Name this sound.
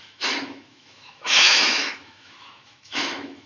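breathing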